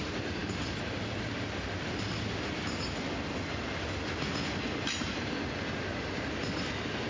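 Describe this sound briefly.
Freight train's autorack cars rolling past at steady speed, a continuous rumble of steel wheels on rail with clicking over the rail joints and a few sharper metallic clicks.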